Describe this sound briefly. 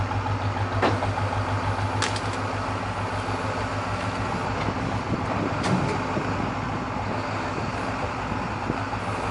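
An engine idling steadily with an even low hum, with a few sharp clicks or knocks now and then.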